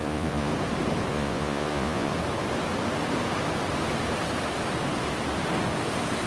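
Steady wash of ocean surf against a rocky shore, mixed with wind, with a brief click near the end.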